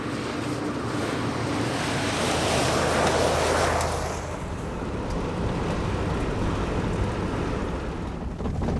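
Toyota Land Cruiser driving by on a gravel dirt road: tyre and engine noise swells as it comes close, loudest about two and a half to three and a half seconds in, then eases off. After that comes the steady low rumble of tyres on the dirt road heard from inside the moving vehicle.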